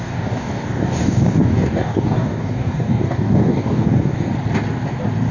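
Fire engine's motor running steadily with a low, even drone, driving the pump that feeds the hose. Irregular rustling and crackling lies over it and is loudest from about one to three and a half seconds in.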